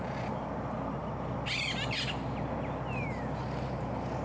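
Birds calling: two short, harsh, crow-like calls close together about two seconds into a quiet stretch, with a faint falling whistle a moment later.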